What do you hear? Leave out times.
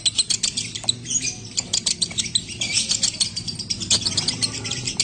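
Male Fischer's lovebird singing in the 'konslet' style, a male in breeding condition: long runs of rapid, high-pitched chattering clicks and trills, broken by short pauses.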